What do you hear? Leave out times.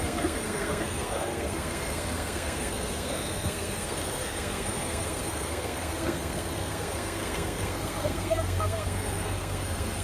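Jet-airliner noise on an airport apron.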